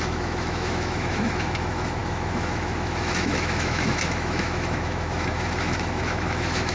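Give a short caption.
Fishing boat's engine running steadily with a low drone, with scattered sharp clicks and knocks as the gillnet and its floats pay out over the side.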